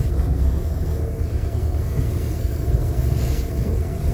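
Steady low rumble of a 2024 Ford Maverick Tremor pickup driving along a muddy dirt trail, heard from inside the cabin.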